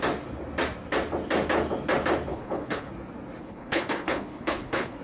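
Chalk on a chalkboard while writing: a run of quick, irregular taps and short scrapes, with a pause of about a second near the middle.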